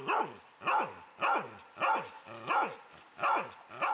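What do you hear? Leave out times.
Half-hound (halvstövare) barking at a moose through an enclosure fence.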